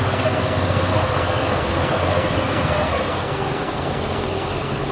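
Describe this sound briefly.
Motorcycle engine running as the bike is ridden slowly through an enclosed concrete car park.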